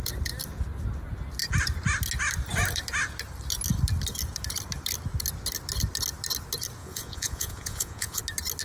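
Metal spoon stirring hot chocolate in a glass mug, clinking rapidly and repeatedly against the glass, with crows cawing a few times.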